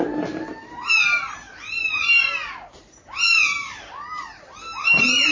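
Maine Coon cats giving short, high chirping meows one after another, several cats overlapping, excited by a feather wand toy. Near the end a lower, drawn-out tone joins in.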